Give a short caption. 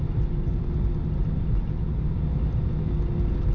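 Cabin noise of an Airbus A320 taxiing: a steady low rumble from the engines at taxi power and the wheels rolling on the taxiway.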